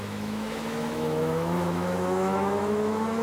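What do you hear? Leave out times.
Sports car engines accelerating hard past the camera.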